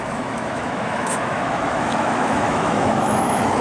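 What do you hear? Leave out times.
A car passing on the road.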